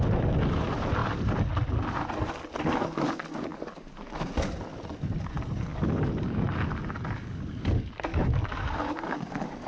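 Mountain bike riding fast down a dirt forest singletrack: tyre noise on soil and dry leaves, with many small rattles and knocks from the bike over bumps and roots and a couple of heavier thuds about two thirds of the way in. Low wind rumble on the microphone, strongest at the start.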